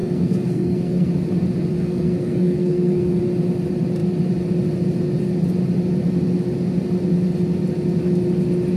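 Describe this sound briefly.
Jet airliner engines at low power as the plane taxis, heard inside the passenger cabin: a steady, even hum with a constant droning tone that neither rises nor falls.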